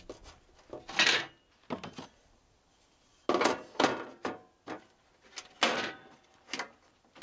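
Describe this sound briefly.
Portable propane grill being reassembled: its metal cooking grate set into place and the lid closed, a series of separate clanks and scrapes, some with a short metallic ring.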